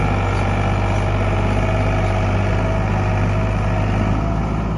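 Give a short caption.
Three-cylinder Ford diesel tractor engine running hard under load while pulling a heavily loaded sugarcane trolley, its note shifting a few times.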